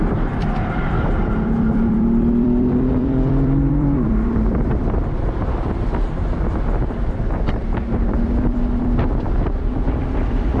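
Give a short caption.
In-cabin sound of a BMW M4 Competition's twin-turbo inline-six driven hard on a race track. The engine note climbs under acceleration and drops back at gear changes and braking, over constant wind and tyre noise.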